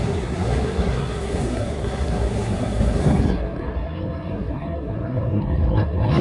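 Cabin noise inside an Embraer 195 on approach: the steady low rumble of its twin turbofan engines and rushing airflow. Near the end the noise swells briefly with a rising hiss.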